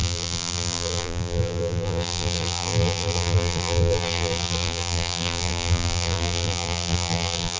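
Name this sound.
whiteboard eraser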